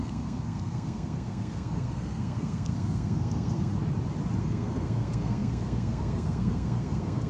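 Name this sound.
motor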